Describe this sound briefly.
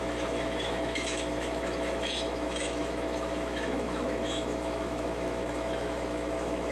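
Aquarium water bubbling and trickling from the tank's air bubbles, over a steady hum, with a few faint ticks.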